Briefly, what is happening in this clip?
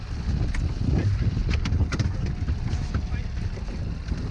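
Outboard motor running steadily at trolling speed on an aluminium fishing boat, a low rumble mixed with wind and water noise. A steady low hum from the motor comes through in the later part.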